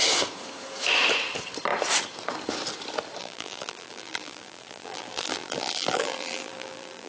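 A cardboard disc digipak being handled: a disc scraping in its tight cardboard slot, with several sharp taps and clicks. The loudest click comes about half a second in.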